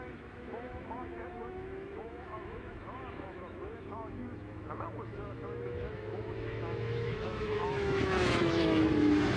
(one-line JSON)
{"title": "Silverstone Circuit, Towcester, United Kingdom - world endurance championship 2002 ... race ...", "date": "2002-05-19 14:00:00", "description": "fim world endurance championship ... the silverstone 200 ... one point stereo mic to minidisk ... some commentary ... bit of a shambles ... poorly attended ... organisation was not good ... the stands opposite the racing garages were shut ... so the excitement of the le mans start ... the run across the track to start the bikes ... the pit action as the bikes came in ... all lost ... a first ... and the last ...", "latitude": "52.07", "longitude": "-1.02", "altitude": "152", "timezone": "Europe/London"}